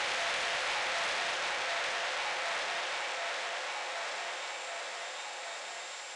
Made with a $5 microphone, Cakewalk and my own VST distortion plugin